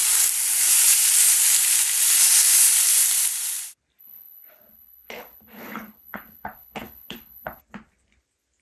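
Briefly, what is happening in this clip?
Slices of beef sizzling in a hot frying pan.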